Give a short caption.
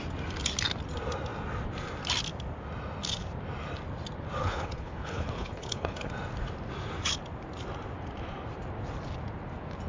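Irregular scuffs and scrapes of a rock climber's gloved hands and climbing shoes moving on granite, over a steady low rumble.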